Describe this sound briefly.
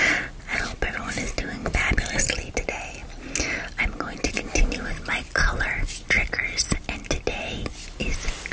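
Close-up whispering into a foam-covered microphone, with many soft, sharp mouth clicks between the words.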